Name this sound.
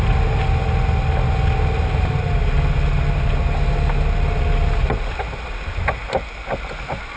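boat engine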